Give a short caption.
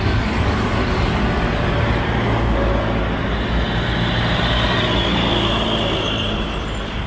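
Twin-engine widebody jet airliner on final approach with its landing gear down.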